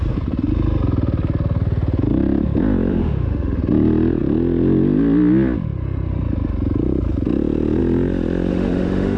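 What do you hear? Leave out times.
2020 Yamaha YZ250FX's single-cylinder four-stroke engine being ridden hard off-road, revving up and easing off over and over.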